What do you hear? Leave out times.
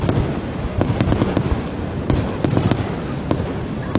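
Aerial fireworks shells bursting: an irregular run of sharp bangs and pops, some in quick clusters, over a steady background of noise.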